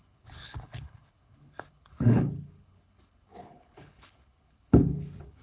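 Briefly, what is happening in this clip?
Hands handling a tablet and its packaging: rubbing, rustling and small knocks.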